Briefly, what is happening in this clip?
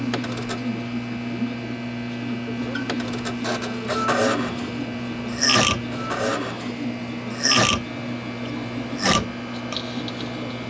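A desktop computer running, its fans and power supply giving a steady hum.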